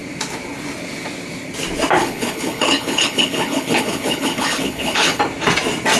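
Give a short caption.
Rolling pin working a round of paratha dough on a marble board: rubbing strokes with light irregular knocks as the pin moves back and forth.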